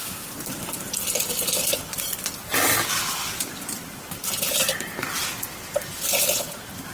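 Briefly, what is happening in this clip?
Wet rice being scooped by hand from an aluminium bowl and falling into a pot, in irregular short squishing, pattering bursts.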